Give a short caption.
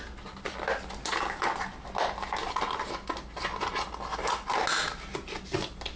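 Clicks, clatter and rustling of a clear plastic thermal-paste kit case being opened and its syringe and small tubes handled.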